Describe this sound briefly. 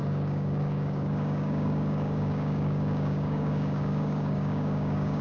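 A 1972 MGB GT's 1.8-litre B-series four-cylinder engine, newly fitted with a modified Peter Burgess cylinder head, starting for the first time.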